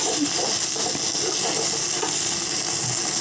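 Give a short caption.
An egg omelette sizzling in a small iron tadka pan, with a steel spoon scraping and pressing against it in the pan.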